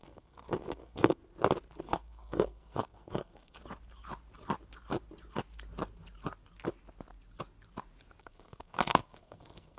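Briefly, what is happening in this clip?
Crushed ice being bitten and chewed.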